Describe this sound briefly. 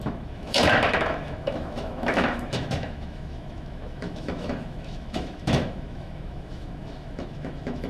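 Table football in play: the plastic men strike the ball and the ball knocks against the table walls, a run of sharp knocks at uneven intervals.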